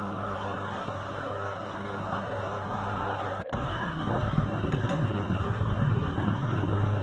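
Kitchen extractor fan over the gas stove running with a steady hum. It breaks off for an instant about three and a half seconds in and is louder afterwards.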